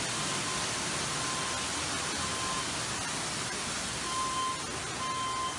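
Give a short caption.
Water gushing down through a collapsed ceiling from a burst pipe, a loud steady rush, with a faint high tone coming and going.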